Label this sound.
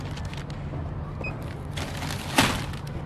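bag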